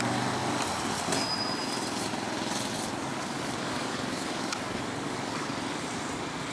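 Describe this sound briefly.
Jet airliner climbing away after takeoff: a steady rushing jet-engine noise that slowly fades.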